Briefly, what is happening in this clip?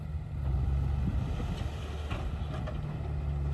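Heavy diesel engine of earthmoving machinery running steadily.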